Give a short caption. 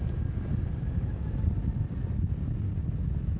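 Steady low rumble of wind and road noise while riding a Zero FX electric motorcycle.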